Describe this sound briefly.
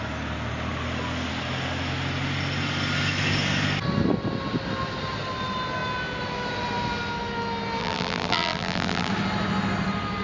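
Fire engine siren winding down.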